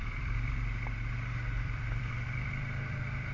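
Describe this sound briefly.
Quad (ATV) engine running steadily as it is ridden, heard from on board the machine.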